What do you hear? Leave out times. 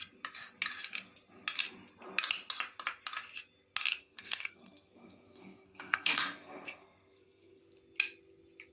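Metal spoon scraping and clinking against a stainless steel dish in quick, irregular strokes as a vegetable and white-sauce topping is spread.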